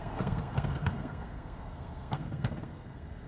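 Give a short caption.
Fireworks display.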